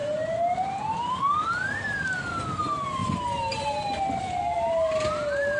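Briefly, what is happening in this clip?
Vehicle sirens wailing in slow rising and falling sweeps, two of them overlapping out of step, as an official convoy approaches.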